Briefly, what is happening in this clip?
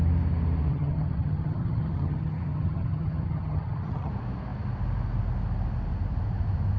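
A steady low engine hum.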